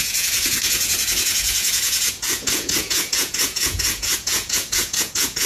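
A small nail dust brush's bristles swept quickly back and forth over a filed gel nail, brushing off filing dust. It makes a faint, rhythmic scratchy swishing of several strokes a second.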